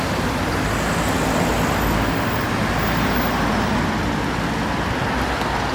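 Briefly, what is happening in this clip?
City street traffic: a steady hum of road noise from passing cars.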